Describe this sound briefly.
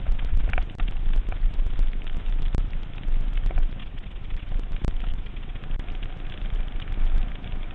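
Mountain bike descending a dirt singletrack at speed, picked up by a camera riding along: a constant rumble of tyres and jolts with low buffeting, broken by many irregular sharp clicks and rattles as the bike rides over roots and rocks.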